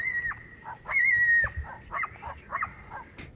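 Coyote vocalizations: two high, slightly wavering howl notes, then a quick run of short yips.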